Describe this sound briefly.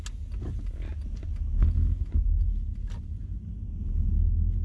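Steady low road and engine rumble inside a moving car's cabin, with a few light clicks and rattles.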